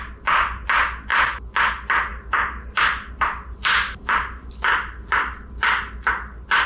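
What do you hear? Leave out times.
Small kitchen knife chopping mushrooms on a cutting board.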